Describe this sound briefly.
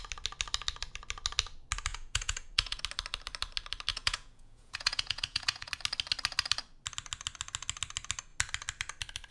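Steady typing on a custom mechanical keyboard with lubed Cherry MX Orange tactile switches, a 3 mm aluminium sandwich-mounted plate and GMK keycaps: a fast, dense stream of key presses.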